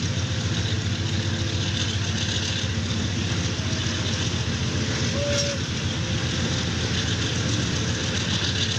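AGE-30 diesel locomotive no. 6025 running steadily at the head of a moving train, a constant low engine hum heard from just behind it, mixed with the rumble and rush of the train rolling along. A brief faint squeal about five and a half seconds in.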